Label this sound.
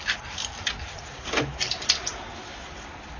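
oil filter wrench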